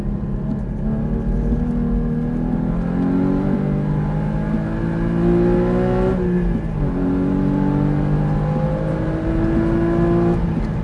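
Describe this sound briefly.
Porsche sports car's engine heard from inside the cabin at racing speed, revving up through the gears.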